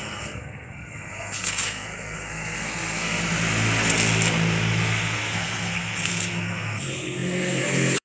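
Stick (arc) welding with a small inverter welder: the arc crackles and sizzles steadily, with a low hum underneath, as a spool-insulator bracket is welded onto a steel pipe mast. The sound cuts off abruptly near the end.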